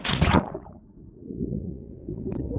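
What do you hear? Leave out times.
A person jumping off a rock into a river pool.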